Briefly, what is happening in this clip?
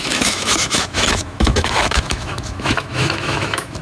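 Clicks, taps and light rattles of a laptop and small tools being handled.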